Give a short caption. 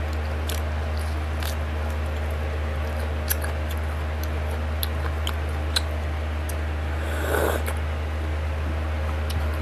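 Close-up eating by hand: scattered small clicks and mouth smacks of chewing rice and pork, with fingers working food on a metal plate, over a steady low hum.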